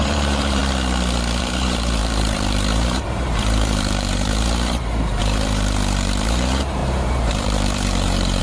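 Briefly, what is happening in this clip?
Heavy diesel engines of a tractor and a JCB backhoe labouring together as they try to push the loaded, stuck tractor free. The engines rev up and down again and again.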